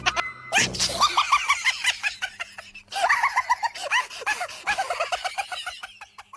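High-pitched laughter in quick, repeated bursts, starting after a sharp breath about half a second in and stopping shortly before the end.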